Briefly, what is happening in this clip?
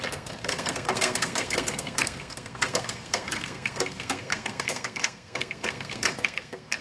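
Hail and rain pelting hard surfaces.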